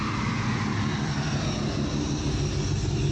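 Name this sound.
rotary engine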